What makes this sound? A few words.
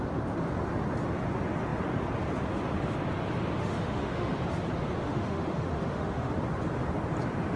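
ocean waves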